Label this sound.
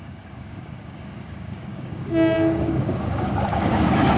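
passenger train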